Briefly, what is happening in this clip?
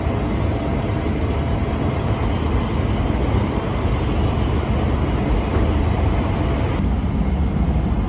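Steady running noise of an E6 series Shinkansen heard from inside the train.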